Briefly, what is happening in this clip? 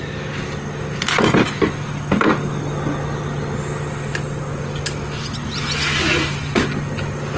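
Sharp metallic clacks and knocks of an AR-style rifle being handled on a shooting bench.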